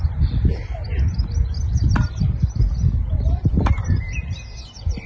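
Tennis rally: three sharp racket-on-ball strikes roughly two seconds apart. Birds chirp in the background over a low rumble.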